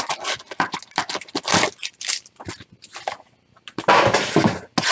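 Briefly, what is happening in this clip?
Trading card pack wrappers being torn open by hand, tearing and crinkling in repeated short bursts with brief pauses between.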